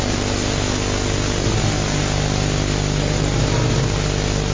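Steady low electrical hum with faint hiss, the recording's background noise in a pause between recited phrases.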